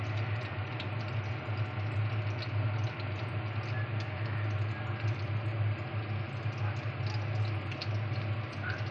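Saba banana strips deep-frying in hot cooking oil: a steady sizzle with many fine crackles. A steady low hum runs underneath.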